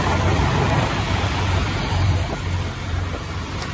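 Steady low rumble of idling semi-truck engines and traffic across a truck-stop lot, swelling and fading gently with no single vehicle standing out.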